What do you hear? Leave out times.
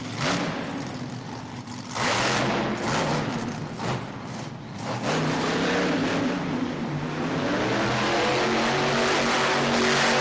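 Monster truck engine revving in repeated hard bursts of throttle, its pitch rising and falling.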